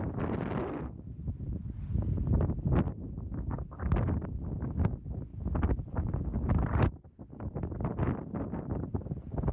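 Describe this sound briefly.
Loud wind noise buffeting the microphone in uneven gusts, with frequent sharp pops where the gusts hit it.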